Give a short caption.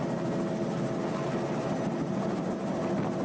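Helicopter engine and rotor running, heard from inside the cockpit: a loud, steady drone with a constant high whine over it.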